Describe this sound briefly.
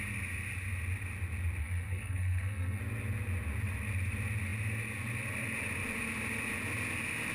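BMW 530d car on the move: a steady engine drone with road and wind noise, muffled by the GoPro's closed waterproof housing. The engine note rises and falls several times as the throttle changes.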